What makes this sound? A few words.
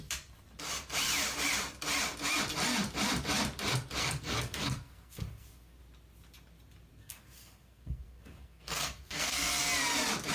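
cordless drill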